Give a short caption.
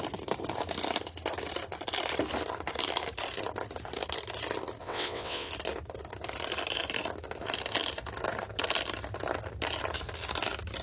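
Backs of fingernails scratching and tapping rapidly on objects close to the microphone, a dense run of small clicks and scrapes.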